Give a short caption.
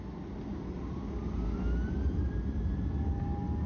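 Boeing 737-700's CFM56-7 jet engines spooling up to takeoff thrust, heard from the cabin over the wing: a whine rising in pitch.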